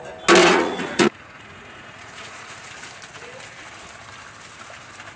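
A metal ladle clangs against a large aluminium cooking pot and rings out for about half a second. A second loud clattering noise follows and cuts off suddenly about a second in, leaving only a steady low background hiss.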